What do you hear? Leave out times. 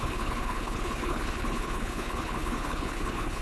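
Swaraj 744 FE tractor's three-cylinder diesel engine running steadily.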